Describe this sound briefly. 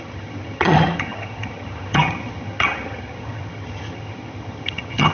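Handling noise from a phone being moved and set in place.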